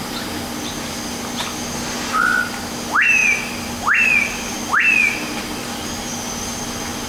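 A bird calling: a short lower note, then three loud, steeply rising whistles about a second apart, each dipping slightly at its top.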